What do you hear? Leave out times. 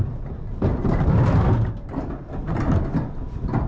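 Large plastic wheelie bin being pulled along on its wheels.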